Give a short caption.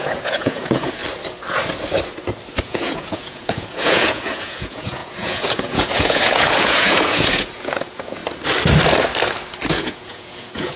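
Heavy paper wrapping crinkling and tearing as a packaged part is unwrapped from a cardboard box, in irregular rustles. A few sharp knocks break in.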